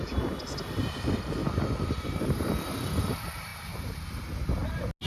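Steady low rumble of outdoor background noise, cut off abruptly at both ends by edits.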